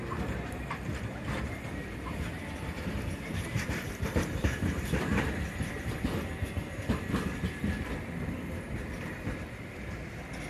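Toyama Chiho Railway De7000-series tram rolling slowly past on street track, with its wheels clicking and knocking over rail joints. The sound is loudest about four to seven seconds in, as the tram goes by.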